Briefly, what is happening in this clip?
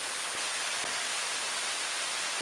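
6-inch spark gap Tesla coil firing.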